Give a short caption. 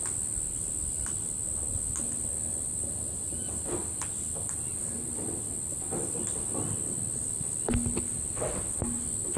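A steady high-pitched insect chorus, with scattered small clicks and cracks of an Australian king parrot husking seeds on a leather glove.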